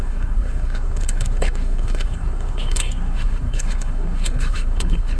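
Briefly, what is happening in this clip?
Car cabin with a steady low road and engine rumble while driving slowly.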